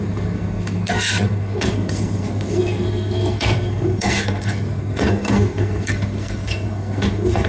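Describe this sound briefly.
A steel spatula scraping and clinking on a tawa as theplas are pressed and flipped, with a steel spoon tapping while oil is added. The clinks and scrapes come irregularly throughout, over a steady low hum.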